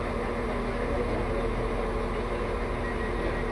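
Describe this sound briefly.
Diesel multiple-unit train standing at the platform with its engine idling: a steady, even hum.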